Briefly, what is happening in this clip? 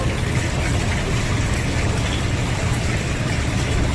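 Steady trickling and splashing of a fountain's stream of water pouring from a frog-statue spout into a koi pond.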